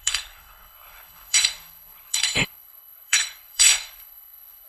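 A metal spoon clinking against a ceramic plate as it mixes food: six sharp clinks, each with a bright ring, the first ringing longest.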